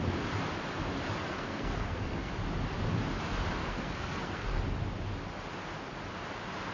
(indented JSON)
{
  "title": "大仁街, Tamsui District, New Taipei City - Thunderstorm",
  "date": "2016-05-10 23:58:00",
  "description": "thunderstorm, Traffic Sound\nZoom H2n MS+XY",
  "latitude": "25.18",
  "longitude": "121.44",
  "altitude": "45",
  "timezone": "Asia/Taipei"
}